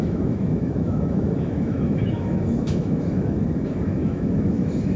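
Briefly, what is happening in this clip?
Severe thunderstorm: a steady low rumble of thunder and storm noise.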